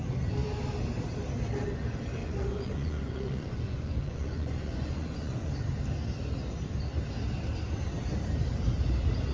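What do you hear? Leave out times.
Norfolk Southern intermodal freight train passing.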